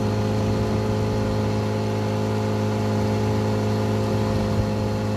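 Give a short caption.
Small boat's motor running steadily at cruising speed, an even engine drone with water rushing past the hull.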